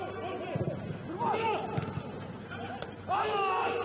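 Men's voices shouting and calling across a football pitch during a set piece, with one sharp knock about three seconds in.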